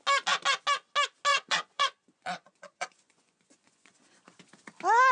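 Grey domestic geese honking. A fast run of short honks fills the first two seconds, a few softer honks follow, then two loud, drawn-out honks come near the end.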